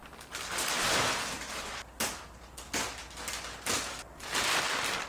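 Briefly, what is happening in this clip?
Thick clear plastic wrap crinkling and crackling as it is cut open and pulled off a foam mattress, in repeated loud surges with sharp crackles.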